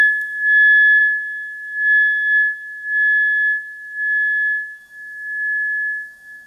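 Haniel tuning fork ringing one steady high tone that swells and fades about once a second and grows fainter toward the end.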